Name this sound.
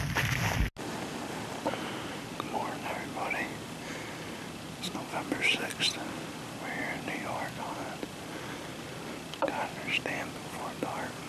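footsteps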